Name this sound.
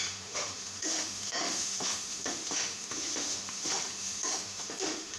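spatula stirring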